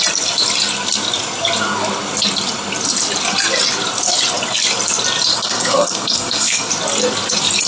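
Tap water running into a stainless steel sink and splashing over a whole raw chicken as hands rub and rinse it, with frequent irregular splats of water.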